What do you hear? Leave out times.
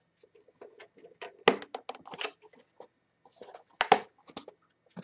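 Handling noise from the white plastic housing of a TP-Link TL-WA5210G access point being turned over in the hands: scattered rubbing and plastic clicks.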